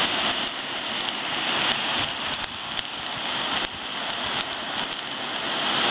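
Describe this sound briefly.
Firework lances on a lancework set piece burning with a steady hiss, with a few small pops.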